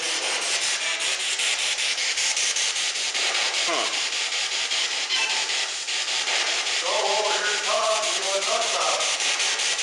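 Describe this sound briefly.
P-SB7 spirit box sweeping through radio stations.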